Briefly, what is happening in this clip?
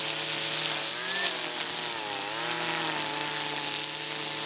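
Husqvarna 323R two-stroke brush cutter running at high revs, mowing tall, dense dandelions and couch grass.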